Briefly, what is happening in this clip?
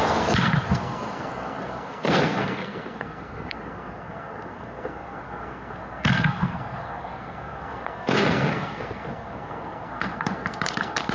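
Consumer firework cakes firing together.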